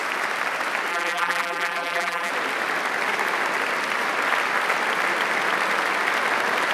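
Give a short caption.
A large audience applauding steadily.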